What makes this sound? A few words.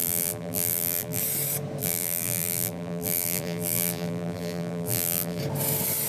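paint sprayer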